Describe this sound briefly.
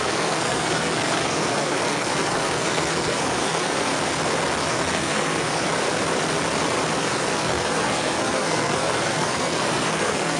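The four Merlin V12 engines of an Avro Lancaster bomber running together at a steady speed, propellers turning, while the aircraft stands on its chocks. It is a loud, even drone that does not rise or fall.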